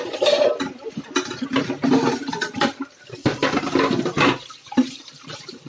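Tap water running into a stainless steel kitchen sink while dishes are washed by hand, with steel bowls and ceramic plates knocking and clinking against each other and the sink at irregular moments. The dish noise eases off in the last second or so.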